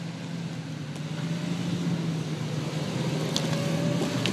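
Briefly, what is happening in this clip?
Toyota Land Cruiser's V8 engine pulling at low revs off-road, its pitch stepping and bending as the load changes, over the crunch of tyres on dirt and loose stone.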